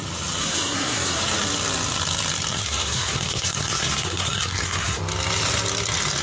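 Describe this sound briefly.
Several demolition-derby pickup truck engines running loudly together, revving up and down in pitch as the trucks accelerate and push against each other, over a steady low engine rumble.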